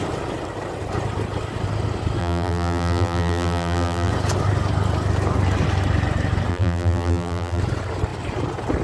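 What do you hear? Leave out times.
Auto-rickshaw engine running steadily as it drives over a rough dirt road, heard from inside the open cab, with scattered knocks and rattles from the bumpy ride and wind on the microphone.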